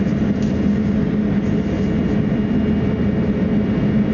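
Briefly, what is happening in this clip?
Cabin noise of an Airbus A350-900 taxiing, its Rolls-Royce Trent XWB engines at low taxi power.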